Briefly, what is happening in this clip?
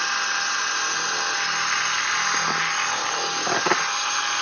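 Electric hand mixer running steadily with a high whine, its beaters churning thick cream in a plastic tub.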